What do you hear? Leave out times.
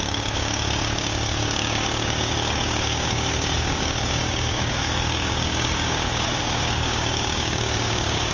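Mini Cup race car's engine running steadily under way on a dirt oval, heard from inside the cockpit, with no large rises or drops in pitch.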